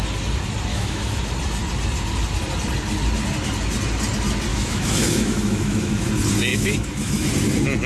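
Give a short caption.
Classic American muscle-car engines idling and rumbling low and steady as the cars roll past one after another at walking pace.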